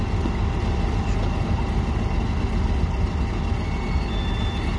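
Class 50 diesel-electric locomotive's English Electric 16-cylinder engine running as it moves slowly past, a steady deep rumble with a faint steady whine above it.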